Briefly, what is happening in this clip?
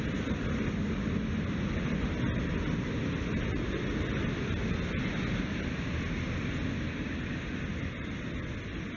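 Polish PKP EP07 electric locomotive running light past at low speed.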